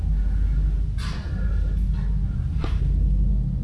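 Handling noise from a hand-held action camera: a steady low rumble, a soft swish about a second in and a single sharp click near three seconds in.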